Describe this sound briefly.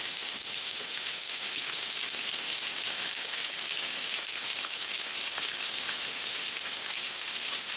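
Steady rain falling on wet ground and puddles.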